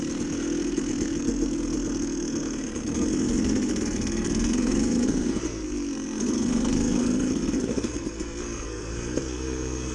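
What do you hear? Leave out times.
Dirt bike engine heard from on board the bike, running steadily at trail speed with small throttle changes.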